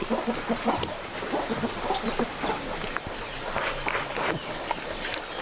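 Chickens clucking, many short calls scattered through, with a few sharp clicks among them.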